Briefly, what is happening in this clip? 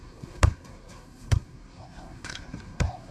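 Volleyball being struck back and forth by hand and forearm in a long rally on a sand court.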